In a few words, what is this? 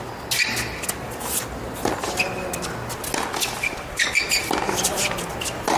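tennis rally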